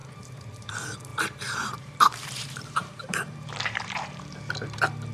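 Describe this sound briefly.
A man dying from a slit throat: wet gurgling and gasping as he chokes on blood, with a few sharp dripping clicks at irregular intervals over a low steady hum.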